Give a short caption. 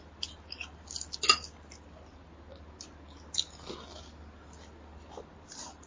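Crisp pani puri shells cracking and crunching as they are poked open and eaten in a hurry: scattered short, sharp crackles at irregular intervals.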